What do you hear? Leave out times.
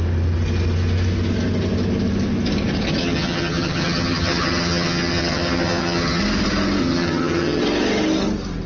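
Pro Street Chevy Nova's engine running with a heavy low rumble while cruising at low speed.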